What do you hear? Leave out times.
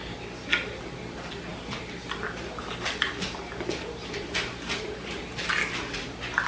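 Close-up eating sounds: a mouthful of salad being chewed, with irregular wet clicks and smacks from the mouth. A low steady hum runs underneath.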